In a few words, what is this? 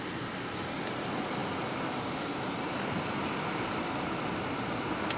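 car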